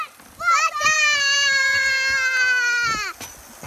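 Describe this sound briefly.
A dog whining in short rising-and-falling cries.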